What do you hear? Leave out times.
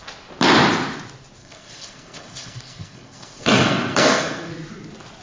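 Aikido breakfalls.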